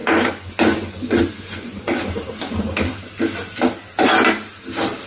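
Metal ladle scraping and clinking against a metal kadhai, stirring fried potato cubes and peanuts in irregular strokes.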